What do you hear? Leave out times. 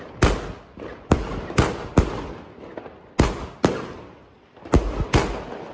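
Fireworks going off. First comes a dense, unbroken crackling and banging.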